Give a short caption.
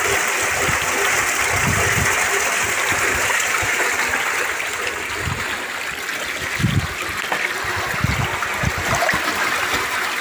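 Water pouring from an inlet hose into a fish-tank basin, a steady trickling splash.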